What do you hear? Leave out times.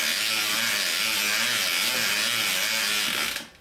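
Bicycle freewheel ratchet buzzing in fast clicks as the cranks are turned backwards while the pedals are tightened with a pedal spanner. Two long runs.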